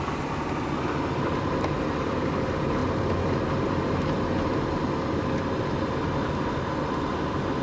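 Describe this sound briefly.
Citroën car driving, its engine and tyre noise running steadily as heard from inside the cabin.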